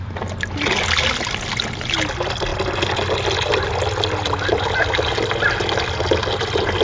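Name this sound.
pouring water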